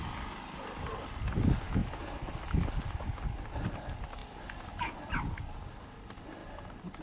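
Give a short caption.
Wind rumbling on the microphone and footfalls of a runner on a dirt mountain trail.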